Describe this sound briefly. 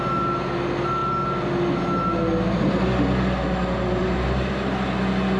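A John Deere 850 crawler dozer's diesel engine running while its backup alarm beeps in an even, steady rhythm as the machine moves in reverse.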